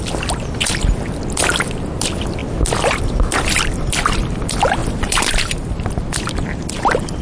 Water splashes from child stamping in puddle
Unprocessed audio recorded with a Tascam DR-22WL with a Rycote softie of 6 year old splashing through a shallow puddle in boots.